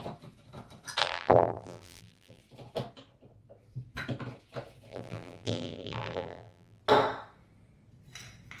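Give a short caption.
Irregular metal clinks, scrapes and knocks as gloved hands handle and work the rusty metal body of an antique hand-cranked grinder being taken apart on a wooden workbench.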